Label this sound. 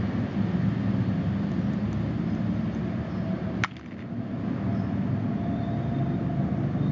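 traffic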